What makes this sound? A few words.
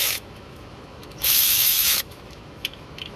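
cordless ratchet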